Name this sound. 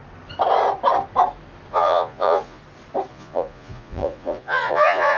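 chicken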